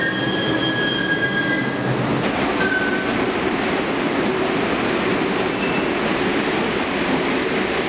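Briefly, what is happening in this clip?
New York City subway trains running through the station.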